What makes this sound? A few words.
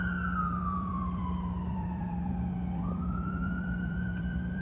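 siren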